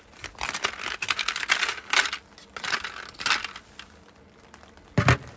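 Ice cubes clicking and clattering against each other and a plastic ice basket as they are shaken loose, with a loud thump about five seconds in.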